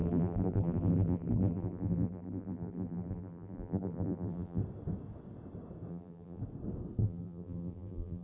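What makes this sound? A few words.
booms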